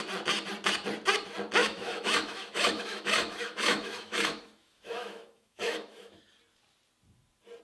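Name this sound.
hand saw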